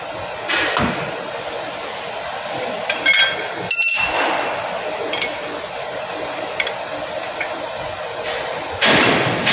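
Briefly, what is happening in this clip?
Steel bar and brake parts of a Mitsubishi Canter's front disc brake clinking and knocking as the caliper is pried off the disc.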